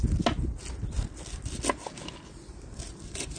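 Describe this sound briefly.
Large kitchen knife chopping walnuts on a wooden cutting board: a quick, irregular run of sharp knocks as the blade hits the board, with the nut pieces crunching.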